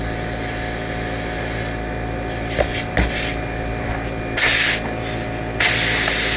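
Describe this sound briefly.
Compressed air hissing at a truck tire's valve stem during inflation.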